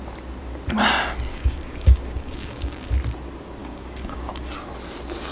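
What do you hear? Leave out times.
Close-miked chewing and biting of a mouthful of pork belly and bean sprout rice, with scattered short clicks and mouth smacks, a few of them louder.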